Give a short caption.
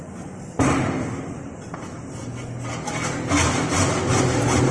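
Wooden planks knocked and shifted on a workbench.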